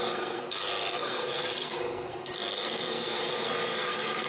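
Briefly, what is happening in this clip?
Wood lathe running with a steady hum while a turning tool cuts soft white maple near the chuck, shaving in uneven bursts.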